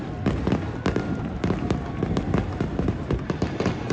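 Aerial firework shells bursting overhead: a rapid, irregular barrage of sharp bangs and pops, several a second.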